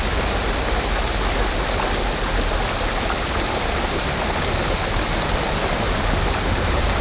Montluel, Cours Condé, La Sereine
Montluel, France, July 2011